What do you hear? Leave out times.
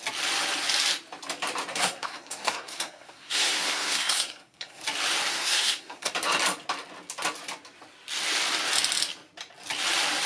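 Passap E6000 knitting machine's lock pushed by hand back and forth across the needle beds, knitting row after row. The needles and pushers rattle and clack with each pass.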